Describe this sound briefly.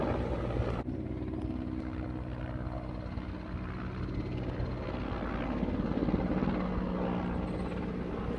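Police helicopter flying overhead, its rotor and engines running with a steady low, beating drone.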